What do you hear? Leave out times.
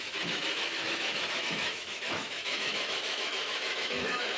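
Spirit box (ghost box) radio static sweeping through stations: a steady hiss broken by brief dropouts, with faint chopped fragments.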